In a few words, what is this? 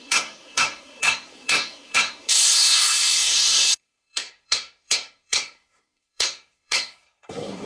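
hammer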